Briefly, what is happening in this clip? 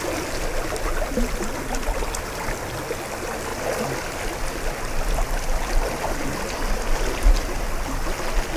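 Steady rush of river water flowing past the bank.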